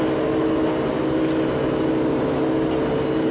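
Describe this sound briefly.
Steady machinery roar of a gas-fired tunnel kiln running.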